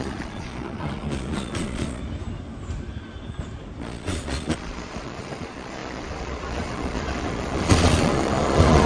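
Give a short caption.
Vintage subway cars rolling past on open track, wheels clacking over the rail joints in scattered clicks over a steady rumble.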